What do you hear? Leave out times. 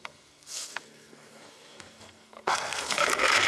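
Footsteps crunching on a dry forest floor of pine needles, leaves and twigs.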